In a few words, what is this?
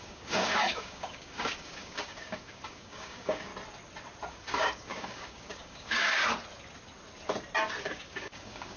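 trowel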